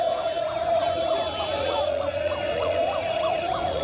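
A siren-like warbling sound, rising and falling about three times a second, over a steady droning tone, with the voices of a street crowd mixed in.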